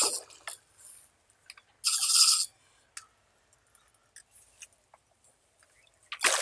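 A spinning reel cranking in two short bursts as a hooked fish is reeled in, then the fish splashing and thrashing at the water's surface near the end.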